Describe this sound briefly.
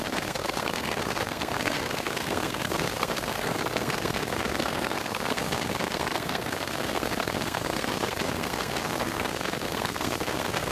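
A steady, loud rushing noise with no distinct tones.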